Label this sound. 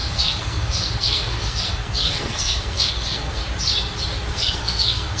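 bird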